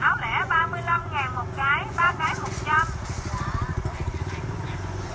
Speech > Solo speech
Woman sell stuff. Record use iPhone 7 Plus smart phone 2026.01.12 16:43